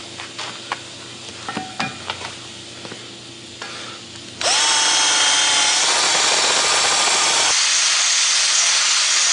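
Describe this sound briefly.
Steel-working tools in turn. A tap turned by hand in a steel block gives faint ticks.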